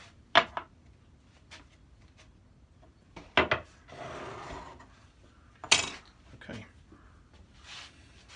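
Plywood parts of a saw-sharpening vice clamp knocking and sliding against each other as they are handled and fitted on a workbench: a few sharp wooden knocks, with a short scraping slide about three and a half seconds in.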